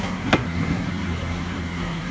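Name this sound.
skid-steer loader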